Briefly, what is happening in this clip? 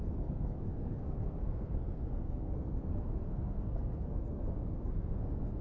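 Steady, even low rumbling noise with no pitch, rhythm or change, heaviest in the bass and thinning toward the treble, like brown noise.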